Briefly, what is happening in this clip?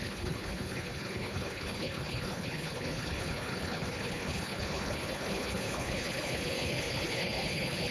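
A three-layer PE pipe extrusion line running: steady machine noise from its drives, pumps and fans, with a constant low hum.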